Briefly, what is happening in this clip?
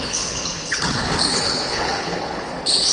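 Basketball game on a gym floor: the ball bouncing and sneakers squeaking in many short, high-pitched streaks.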